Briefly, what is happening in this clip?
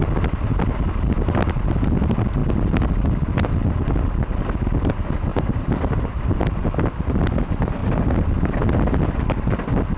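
Heavy wind buffeting on the action camera's microphone as a motorcycle rides down the road, with the bike running underneath. The rush stays loud and steady, with many short sharp ticks scattered through it.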